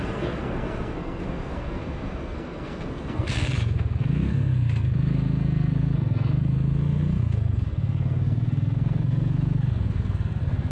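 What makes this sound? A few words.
motorcycle engine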